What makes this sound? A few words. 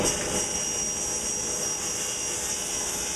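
table saw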